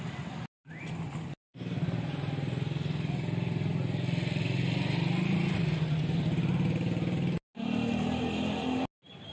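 Motorcycle engines running close by, growing loudest about halfway through. The sound cuts out abruptly for a moment several times.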